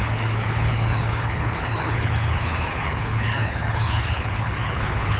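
A flock of gulls calling on and over a lake: many short, high cries overlapping at irregular intervals, over a steady low rumble of wind and traffic.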